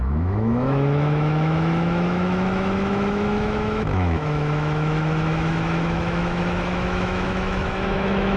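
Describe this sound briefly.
Turbocharged 2.0-litre four-cylinder of a 2019 Volvo V40 T5 through a Polestar exhaust, idling steadily just after a cold start.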